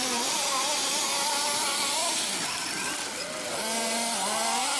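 Several radio-controlled off-road cars' small two-stroke engines running together, revving up and down as they race, their overlapping buzzing pitches rising and falling.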